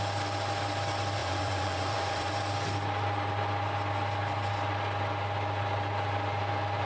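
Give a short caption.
Harrison L5 metal lathe running steadily with a low hum and a steady whine, turning a bar down in a cut.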